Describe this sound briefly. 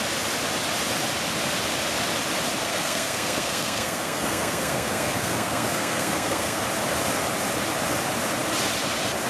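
Waterfall cascading over boulders into a rock pool: a steady rush of falling water.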